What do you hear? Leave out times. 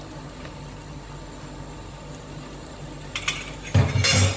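Broth boiling in a wok on a gas stove, a steady low background.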